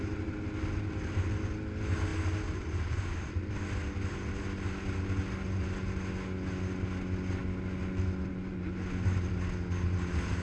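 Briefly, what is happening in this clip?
Motorcycle engine running at road speed, its note stepping up and down in pitch a few times as the revs change, under a steady rumble of wind on the microphone.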